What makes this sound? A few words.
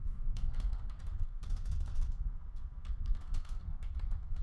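keyboard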